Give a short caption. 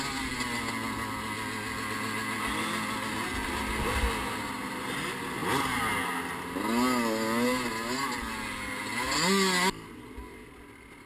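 Dirt bike engine revving up and down again and again as the rider works the bike up a rocky climb.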